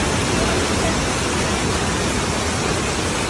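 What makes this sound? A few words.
floodwater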